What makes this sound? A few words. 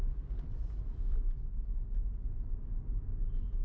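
car interior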